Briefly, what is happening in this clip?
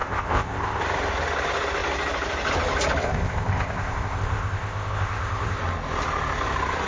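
Farm tractor engine running under load, its revs rising and falling several times.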